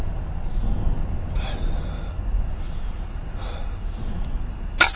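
A single sharp shot from a suppressed FX Impact M3 .25-calibre PCP air rifle near the end, over a steady low rumble.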